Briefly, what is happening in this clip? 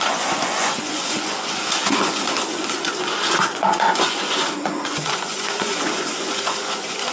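Fingers rubbing and smearing a corn flour paste around a stainless steel bowl, a soft steady scraping on the metal.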